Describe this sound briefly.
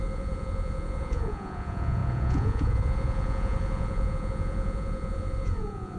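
Nissan Leaf EM57 permanent-magnet drive motor, driven by its inverter with an open-source logic board and spinning with nothing on its output shaft.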